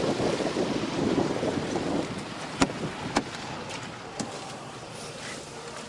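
Steady rushing noise of wind and rain on the microphone, fading gradually as it moves from outside into a car's rear cabin, with two sharp clicks about two and a half seconds in, half a second apart, as the rear door is handled.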